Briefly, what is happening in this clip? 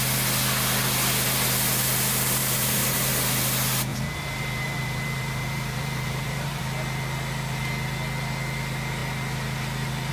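A pressure washer wand sprays a high-pressure jet of water onto concrete pavement, a loud steady hiss over the steady drone of the unit's engine.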